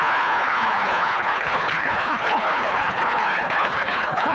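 Studio audience laughing together, many voices at once without a break, in response to a punchline.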